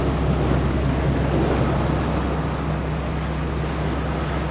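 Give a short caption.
Open-sea waves washing and breaking, with wind blowing over the water and on the microphone, as a steady hiss. A low, steady hum runs underneath.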